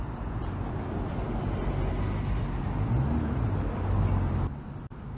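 Busy road traffic: engines running over a steady wash of tyre and road noise, with one vehicle's engine rising and falling in pitch a little past the middle. The noise drops off abruptly about four and a half seconds in.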